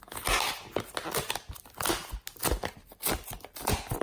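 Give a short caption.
A thin plastic tray of molded clay pieces crinkling and crackling as the pieces are pushed out of it.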